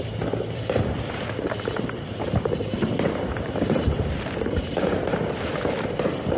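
Distant fireworks going off all around: irregular pops and bangs, several a second, with a few louder reports standing out.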